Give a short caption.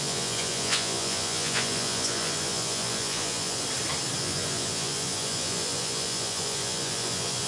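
A steady, even hiss.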